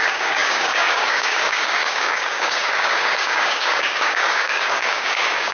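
Audience applause: many people clapping at a steady level.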